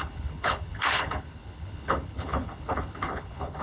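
Plastic fairing panel and hand tools being handled during removal of a motorcycle side panel: a couple of sharp knocks about a second in, then a string of light clicks.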